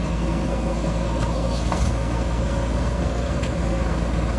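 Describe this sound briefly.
Diesel engines of a JCB 3DX backhoe loader and a farm tractor running steadily.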